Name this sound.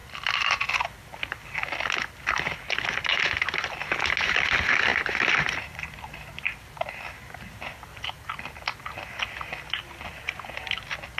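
chewing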